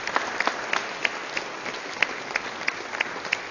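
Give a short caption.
Audience applauding.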